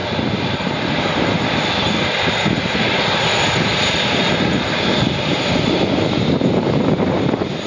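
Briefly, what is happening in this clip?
Airbus A380's four turbofan engines running at taxi power as the airliner rolls close past: a steady rushing jet noise with a high whine.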